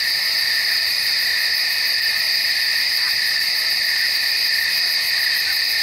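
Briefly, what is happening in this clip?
Night insect chorus: crickets trilling continuously in a steady, high-pitched drone.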